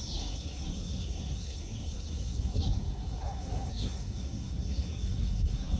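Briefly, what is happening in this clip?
Outdoor summer ambience.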